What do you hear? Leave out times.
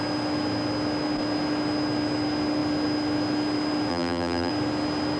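Steady hiss of production machinery.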